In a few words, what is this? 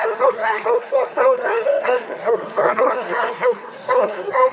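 dog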